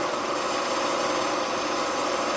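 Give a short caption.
Small metal lathe running steadily, its motor and gears giving a continuous machine hum with several held tones, while a cutoff tool is hand-fed into the spinning workpiece.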